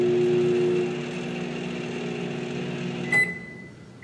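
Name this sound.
microwave oven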